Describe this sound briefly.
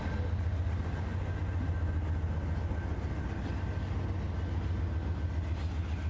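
Freight train at a road crossing.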